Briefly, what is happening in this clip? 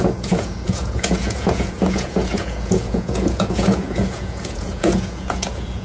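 Silicone spatula stirring thick cake batter in a stainless steel bowl: irregular soft taps and scrapes against the metal.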